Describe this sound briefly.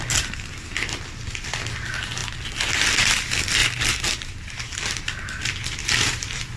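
Clear plastic bag crinkling and rustling in irregular bursts as it is handled and folded closed.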